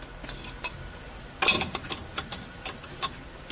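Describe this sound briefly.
Scattered metallic clinks of a steel wrench and pipe extension on the nut of a newly fitted ball joint as it is tightened.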